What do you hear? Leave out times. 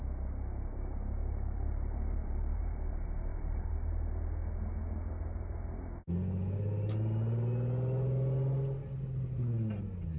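Nissan 350Z's 3.5-litre V6, running a crackle-map tune, revving and accelerating, heard from inside the cabin; its pitch climbs and drops repeatedly with each pull and shift.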